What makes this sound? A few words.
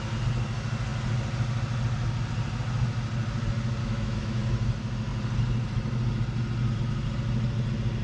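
car engine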